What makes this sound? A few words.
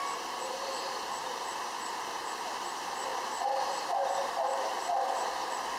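dog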